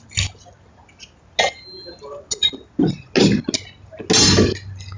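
Short, scattered snatches of voices with gaps of quiet, the loudest about four seconds in, and one faint, short high beep about two seconds in.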